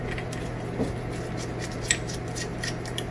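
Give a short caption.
Small precision screwdrivers clicking and tapping against a microscope observer tube as its locking ring is worked loose, in scattered irregular ticks with a few louder taps, over a steady low hum.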